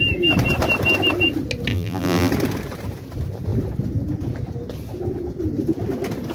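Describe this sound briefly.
Domestic pigeons cooing continuously, with a few wing flaps as birds land.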